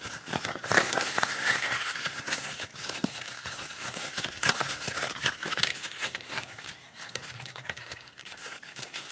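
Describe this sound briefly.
Creased printer paper of an origami magic ball crinkling and crackling as hands squeeze and flex its folds, a steady run of many small crackles.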